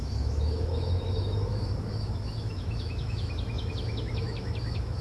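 Outdoor ambience: an insect trilling in steady high pulses, about two to three a second, over a low rumble. About halfway through, a bird joins with a quick run of chirps that stops near the end.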